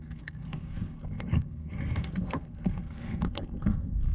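Handling noise while a caught fish is put away: irregular sharp clicks and light knocks, over a steady low rumble.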